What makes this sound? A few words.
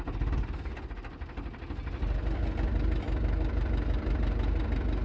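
tractor engine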